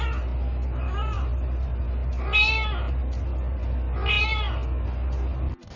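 Domestic cat meowing four times, each call rising and falling, the last two louder and longer than the first two. A steady low hum runs underneath and stops abruptly near the end.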